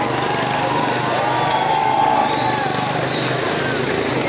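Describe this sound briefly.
Motorcycle engine running steadily at high revs as it circles the wall of a wall-of-death drum.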